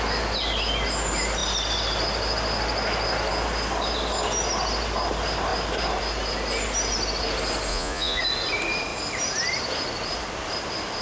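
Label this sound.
insect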